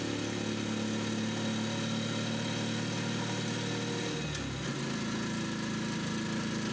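Vehicle engine running steadily while driving, heard from inside the cab. About four and a half seconds in, the engine note drops and then settles at a new steady pitch.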